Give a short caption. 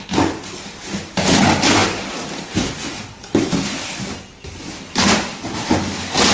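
A cardboard box being torn open and a PC cabinet in a plastic bag and foam end caps being pulled out of it: a run of irregular cardboard scrapes, rustles and knocks.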